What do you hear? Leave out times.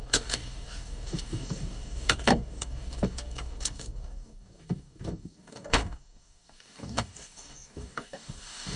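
Volkswagen Fox's 1.2-litre three-cylinder petrol engine running at low speed.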